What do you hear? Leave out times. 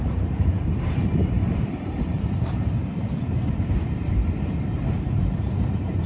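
British Pullman railway coaches rolling past, a continuous rumble of wheels on rails with scattered clicks over the track.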